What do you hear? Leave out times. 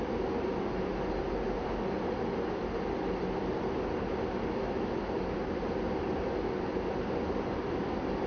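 A steady, loud droning noise with a constant low hum that does not change throughout.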